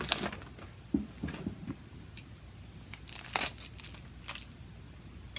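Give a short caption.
Packaging crinkling and rustling.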